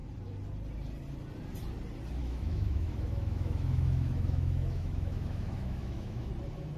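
Low rumble of a passing motor vehicle, growing louder about two and a half seconds in and easing off toward the end.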